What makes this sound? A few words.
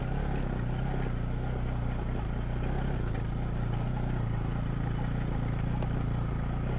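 motorcycle engine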